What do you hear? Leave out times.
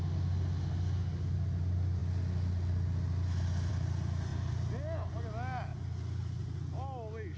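MBTA F40PH-3C diesel-electric locomotive's EMD 16-cylinder two-stroke diesel working hard as it accelerates a commuter train out of the station.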